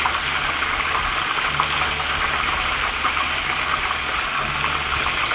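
Oil at about 350°F deep-frying a breaded burger patty in a saucepan: a steady bubbling, crackling sizzle.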